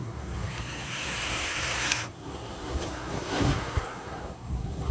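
A drag on a vape pod: a steady airy hiss of breath drawn through the device for about two seconds, cutting off sharply, then a softer breath out.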